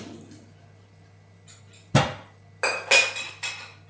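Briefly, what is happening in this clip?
Dishes and cutlery clinking and knocking together as a dishwasher is emptied.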